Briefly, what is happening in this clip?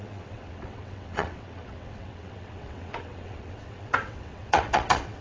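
Spatula knocking and scraping against a small skillet as eggs are stirred over a gas burner: scattered sharp clicks.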